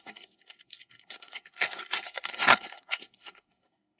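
Foil wrapper of a Bowman baseball-card pack being torn open and crinkled, a dense crackle that builds to its loudest in the middle and stops about three and a half seconds in.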